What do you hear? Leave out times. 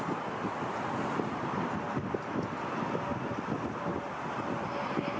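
Jet airliner engines rumbling.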